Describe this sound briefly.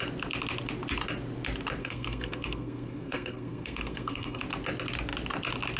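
Continuous fast typing on a KBD67 Lite R3 mechanical keyboard fitted with lubed Gateron Ink Black linear switches, a Darling switch on the space bar and Olivia-style keycaps, with short pauses now and then. A faint steady low hum runs underneath.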